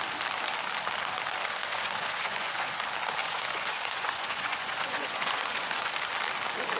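Light drizzle falling: a steady hiss dotted with irregular sharp ticks of raindrops.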